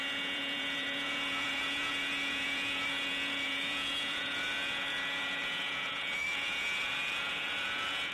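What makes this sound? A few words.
CNC router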